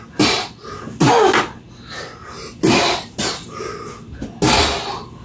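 Short grunts, yelps and hard breaths from play-wrestling, about half a dozen separate bursts. The loudest is a sharp cry about two and a half seconds in.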